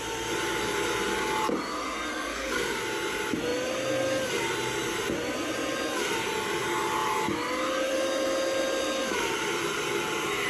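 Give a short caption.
Homemade 12 V PVC vacuum cleaner, an RS380 motor spinning a hair-dryer fan, switched on and running with a steady whine.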